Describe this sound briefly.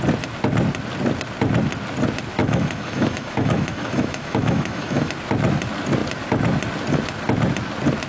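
Heavy thunderstorm rain pattering on a vehicle's windshield and roof, heard from inside: dense, irregular drop hits over a rush of rain that swells and fades over and over.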